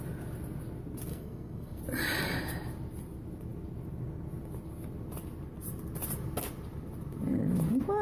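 Tarot cards being shuffled by hand: a quiet rustle of cards, with one louder swish about two seconds in and a few faint card clicks later on.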